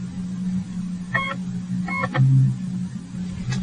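Computer DVD drive being ejected and reloaded: a few quiet clicks and two short buzzing tones from the drive mechanism over a faint steady hum.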